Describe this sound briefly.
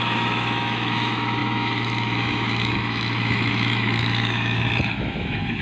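Farmtrac Champion tractor's diesel engine running steadily under load as it drags a rear implement through the soil.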